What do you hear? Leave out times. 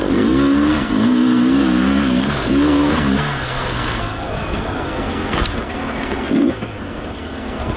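Enduro motorcycle engine under the rider's throttle on a twisty trail, the revs repeatedly climbing and dropping back.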